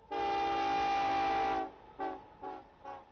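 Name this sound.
train horn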